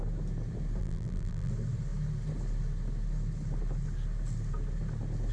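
Sport-fishing boat's engine running at a steady trolling speed: a loud, even, low drone.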